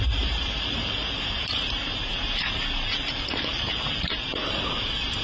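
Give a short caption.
Wet mouth noises from lips and tongue.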